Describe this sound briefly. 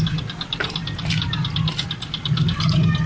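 Tamarind water poured from a steel pan into a mesh strainer set in a steel plate, with a few light clinks of steel on steel, over a steady low hum and fast faint ticking.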